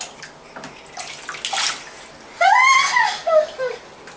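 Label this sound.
water splashing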